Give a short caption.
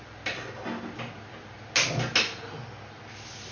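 A few knocks and clatters of things being handled.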